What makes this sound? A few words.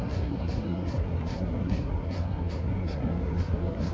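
ship engine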